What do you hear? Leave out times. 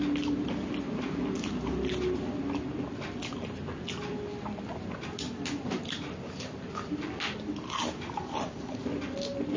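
Close-miked chewing and biting of a deep-fried samosa: many short crunches and mouth clicks at irregular intervals.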